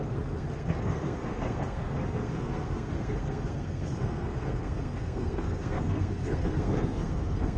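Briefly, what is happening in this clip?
Steady, rumbling and clattering machinery noise inside a London Underground station, growing gradually louder as the escalators are reached.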